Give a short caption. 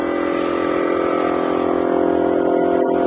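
Small portable electric air compressor running steadily, a loud, even motor hum, supplying air to the pneumatic FRL (filter-regulator-lubricator) unit.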